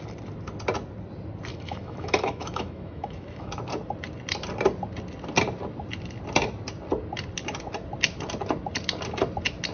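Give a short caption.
Hand ratchet wrench clicking in irregular runs of short clicks as an upper control arm mounting bolt is backed out.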